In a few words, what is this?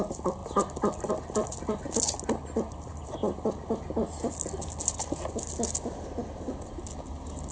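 dog breathing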